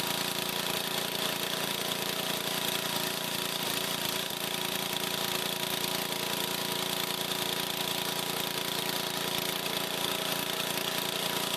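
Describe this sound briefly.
Small gasoline engine of a towable hydraulic log splitter running steadily, loud and close.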